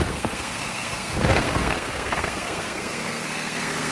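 MWM diesel generator-set engine running steadily with little load on it, the salt-water load bank not yet drawing current. The sound drops back shortly after the start, swells briefly about one and a half seconds in, then settles to a quieter steady hum.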